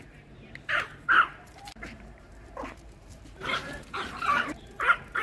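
A dog barking: a string of short, separate barks, some in quick pairs, the loudest a little after half a second in and again near the end.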